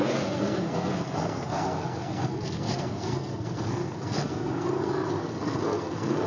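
Several IMCA stock cars' V8 engines running at low revs with an occasional wavering rev, the cars slowed or stopped under a red flag.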